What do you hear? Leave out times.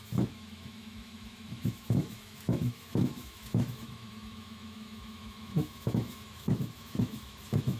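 PhantomX hexapod robot's plastic feet tapping and thumping on a whiteboard as its legs step. The taps come in three irregular bursts with short pauses between them, over a faint steady hum.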